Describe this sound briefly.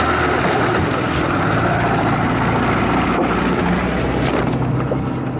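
Motorboat engine running steadily with the boat underway, a low even hum with wind noise.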